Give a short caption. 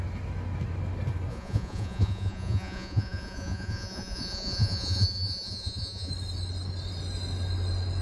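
Commuter train pulling into a station and rolling close past, with a strong steady low diesel hum throughout.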